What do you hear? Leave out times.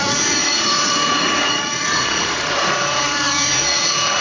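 Align 50 Hyper nitro engine and rotors of a T-Rex 600N RC helicopter running at high power through hard 3D aerobatics. A governor holds the note near steady, with brief wavers as the load changes.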